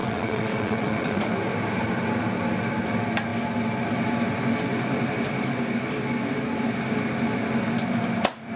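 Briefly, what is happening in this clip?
Jerk chicken being chopped on a cutting board.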